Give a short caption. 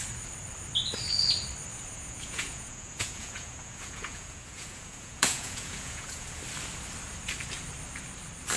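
Water sloshing and splashing as a person wades through a muddy stream and lifts a fishing net.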